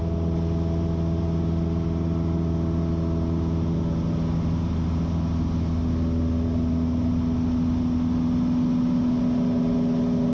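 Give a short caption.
Light aircraft's piston engine and propeller running steadily, heard inside the cabin.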